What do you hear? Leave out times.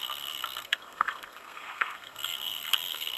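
Water lapping against a plastic kayak hull, with scattered small clicks and knocks.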